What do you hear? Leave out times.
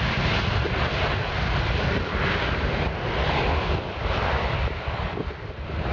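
Boeing 757 jet engines at high power as the airliner rolls along the runway.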